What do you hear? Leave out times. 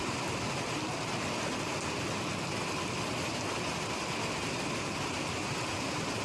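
Rain falling on a muddy puddle and wet ground as an even hiss.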